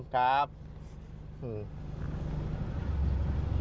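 Isuzu vehicle's engine heard from inside the cabin, idling and then picking up as the vehicle pulls away, growing steadily louder over the last two seconds.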